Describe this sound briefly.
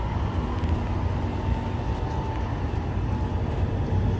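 JR West 225 series electric train heard from inside a motor car: the whine of its Hitachi IGBT inverter and traction motors slides steadily down in pitch as the train slows under braking, over a constant low rumble of the wheels on the rails.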